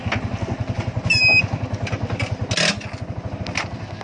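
TVS King three-wheeler's single-cylinder engine running with a rapid, even low putter that fades near the end. A brief high squeak comes about one and a half seconds in, and a loud sharp clack follows about a second later.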